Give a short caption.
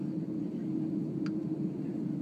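Steady hum inside the passenger cabin of an Airbus A330-300 taxiing in after landing, from its jet engines at low taxi power and the cabin air. It holds a constant low tone, with a few faint clicks.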